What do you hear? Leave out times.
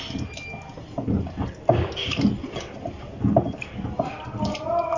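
Wet, irregular squelching and dripping as a hand kneads a thick yogurt-and-spice marinade into a whole raw chicken.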